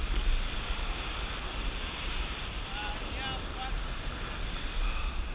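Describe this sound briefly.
Wind buffeting the microphone in a steady, gusty rumble, with surf breaking on the beach behind it.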